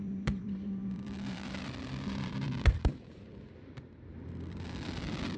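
Aerial fireworks shells bursting: a bang about half a second in and a louder close pair of bangs about three seconds in, with the hissing crackle of burning stars between them. A steady low hum runs under the first half.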